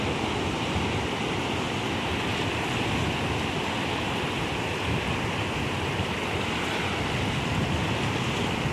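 Ocean surf breaking and washing in over a rocky shoreline, a steady wash of noise.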